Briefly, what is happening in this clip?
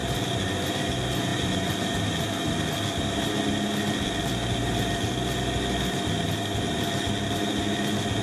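Pégas fine-cut band saw running steadily with a high whine as its thin blade cuts a small block of wood, the piece being turned through the curves.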